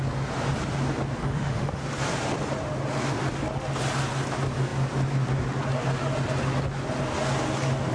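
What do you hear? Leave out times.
Boat engine running steadily at a low drone under heavy wind buffeting the microphone and repeated washes of waves and spray against the hull in rough, stormy seas.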